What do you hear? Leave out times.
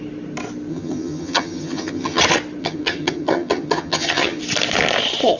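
Paper packet of pretzel mix crinkling and rustling as it is handled and shaken out into a bowl.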